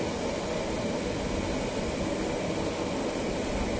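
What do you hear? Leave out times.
Small twin-engine turboprop plane landing, heard from a distance as a steady, even engine hiss and drone that does not rise or fall.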